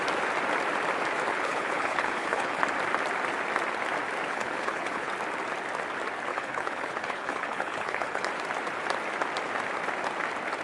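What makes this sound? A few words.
applause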